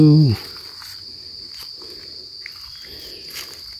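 Steady high-pitched insect drone, with faint crunchy rustles of footsteps on dry leaf litter. A man's drawn-out vocal sound fades out about half a second in.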